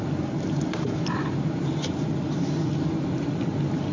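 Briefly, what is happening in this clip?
Steady low hum.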